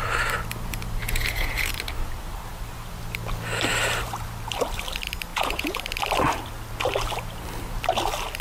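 A hooked carp splashing and thrashing at the surface near the landing net, in irregular bursts, while a spinning reel is wound with runs of fast ticking.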